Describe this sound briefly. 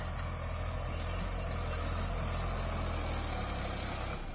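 Sonalika DI 47 RX tractor's three-cylinder diesel engine running steadily, pulling a fully loaded trolley.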